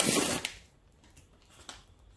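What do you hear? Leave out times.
A Lipton onion soup mix packet crinkling and rustling as it is torn open and handled.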